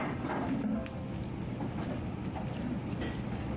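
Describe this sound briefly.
Metal spoon clinking and scraping on the pan of cheese fried rice while eating, over a steady low restaurant hum.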